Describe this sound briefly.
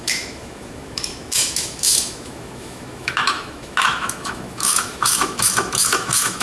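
Hand ratchet with a 9/16 deep-well socket on a 6-inch extension clicking as it turns the nuts that hold the master cylinder to the brake booster. A few scattered clicks come first.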